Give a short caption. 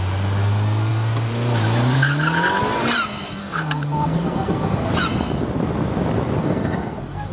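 Open-cockpit car's engine under hard acceleration, heard from on board. Its note climbs and breaks off several times as it shifts up through the gears, with heavy wind rushing over the microphone at top speed.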